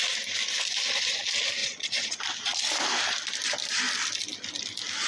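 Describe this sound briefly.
Wood fire burning in a furnace firebox, rushing and crackling, with many sharp pops and a level that swells and falls.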